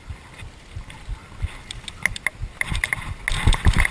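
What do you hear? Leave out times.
Mountain bike rattling over a rough dirt trail.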